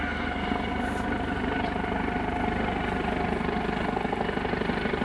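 Helicopter flying in on approach, its rotor and engine running steadily.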